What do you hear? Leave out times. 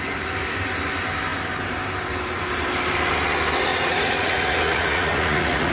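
A train approaching the level crossing, its running noise growing steadily louder.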